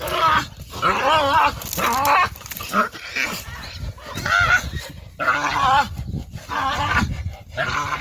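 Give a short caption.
A dog and a baboon fighting.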